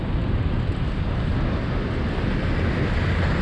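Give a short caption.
Wind buffeting an action camera's microphone on a moving bicycle, a steady low rumble with road and traffic hiss over it, growing slightly louder.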